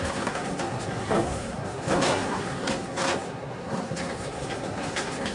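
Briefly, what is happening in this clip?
Paper shopping bags being handled and set down on a floor, giving a dozen or so irregular rustles and knocks over a steady faint hum.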